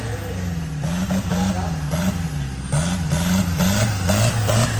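Off-road 4x4 truck's engine revving up and down over and over as the throttle is worked.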